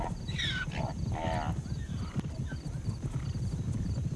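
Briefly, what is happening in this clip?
Zebra calling.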